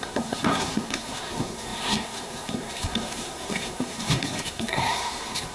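Screwdriver driving a small screw through a metal mounting bracket into a CPU heatsink, with scattered light metallic clicks and scrapes, the sharpest about half a second in.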